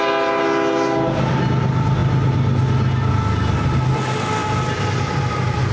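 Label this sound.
freight train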